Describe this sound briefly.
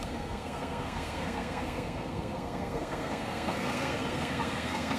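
Bulldozer's diesel engine running steadily under load with a continuous metallic clatter.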